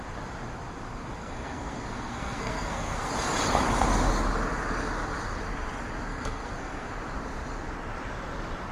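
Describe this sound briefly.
Street traffic noise.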